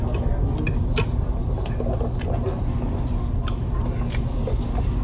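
Restaurant room noise: a steady low hum with scattered light clicks and ticks, and faint voices in the background.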